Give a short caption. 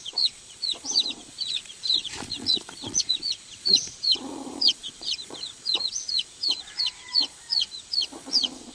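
Baby chicks peeping constantly.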